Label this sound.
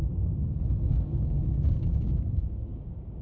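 car interior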